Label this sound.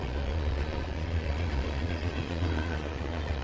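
freight train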